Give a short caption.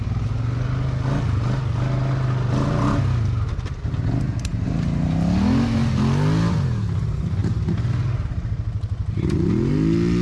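ATV engine running under load through a mud trail, its throttle blipped in several rising and falling surges, with light rattles and knocks from the machine.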